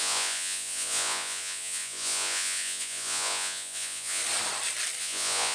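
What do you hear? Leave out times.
Hands stirring and turning a bowlful of dry mixed grains, pulses and seeds in a plastic bowl.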